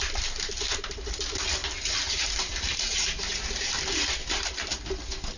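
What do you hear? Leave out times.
Foil wrapper of a Panini Contenders basketball card pack crinkling and tearing as it is opened by hand.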